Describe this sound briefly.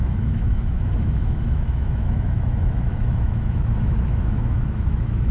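Honda Grom's 124 cc single-cylinder engine running steadily while riding, mixed with wind rumble on the microphone.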